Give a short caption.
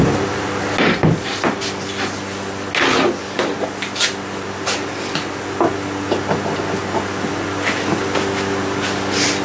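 Handling noises: a few sharp knocks and light clatter as a router's power cord and plug are handled and dragged across a plywood bench top, over a faint steady hum. The router itself is not running.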